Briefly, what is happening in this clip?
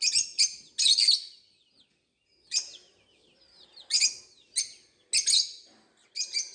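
Small birds chirping loudly in rapid bursts of high chirps.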